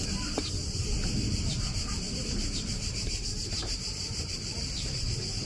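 Insects shrilling in a steady high band, over a low, rough rumble with a few faint ticks.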